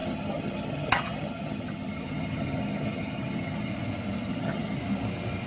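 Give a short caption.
A large stainless-steel pot of water with a whole chicken in it at a rolling boil, giving a steady bubbling rumble.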